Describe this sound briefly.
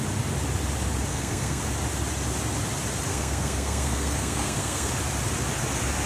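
Small car ferry's engine running steadily under way, a deep continuous drone, with the rush of propeller wash churning behind the stern.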